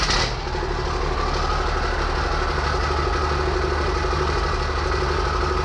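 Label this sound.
engine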